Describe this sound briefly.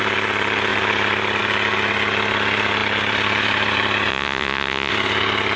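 Large farm tractor engine running steadily while pulling a cultivator through a field.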